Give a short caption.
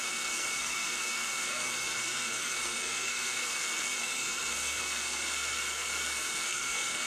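Grizzly benchtop CNC milling machine running under automatic control: a steady high whine from its motors.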